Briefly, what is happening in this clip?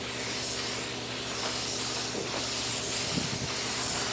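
Cup-fed compressed-air paint spray gun hissing steadily as it sprays paint, with a steady low hum underneath.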